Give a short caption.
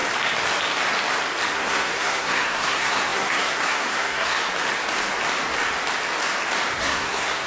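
Concert audience applauding an orchestra.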